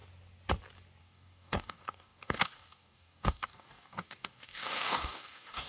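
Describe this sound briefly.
Blade chopping.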